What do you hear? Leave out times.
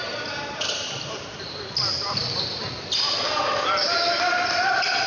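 Basketball game on a hardwood gym floor: the ball bouncing and thudding amid indistinct shouts from the players, echoing in the large hall.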